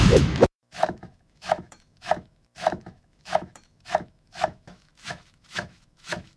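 A loud rush of noise for under a second, then a cleaver chopping on a wooden cutting board in a steady rhythm, about eleven strokes at a bit under two a second.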